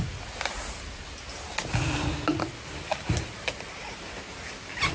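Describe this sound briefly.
Objects handled and set down on a wooden table.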